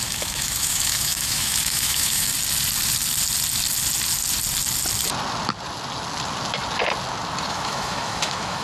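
Diced bacon sizzling as it fries in a RidgeMonkey compact sandwich grill pan. A little over five seconds in the sizzle suddenly becomes softer, and a few sharp clicks and knocks follow.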